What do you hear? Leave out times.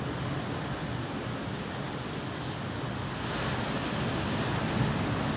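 Sea surf breaking and washing over a rocky shore, a steady rushing that swells and eases.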